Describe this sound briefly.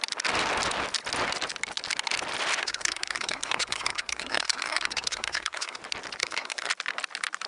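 Split firewood being loaded and stacked by hand in a pickup truck bed: irregular knocks and clunks of wood on wood and on the bed, over a steady hiss of rain.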